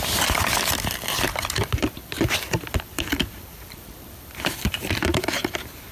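Paper and cardboard packaging rustling and crinkling as it is handled, a longer stretch first and a shorter burst about four and a half seconds in.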